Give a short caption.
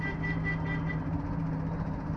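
A motor vehicle's engine running steadily with a low hum, heard from on board while driving.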